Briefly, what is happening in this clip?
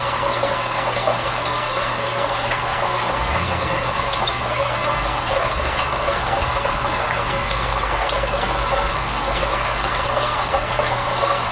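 Aquarium water trickling and bubbling steadily, with tiny scattered drips and bubble pops, over a steady low hum from the tank's equipment.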